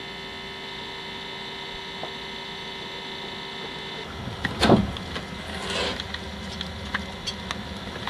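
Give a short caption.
Steady electrical hum with faint whining tones.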